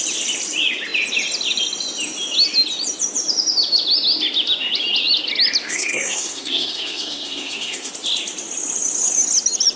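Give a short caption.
Birdsong: many birds chirping and trilling, with a high buzzing that swells in and out a few times.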